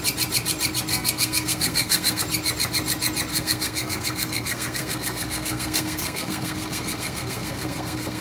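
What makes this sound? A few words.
lathe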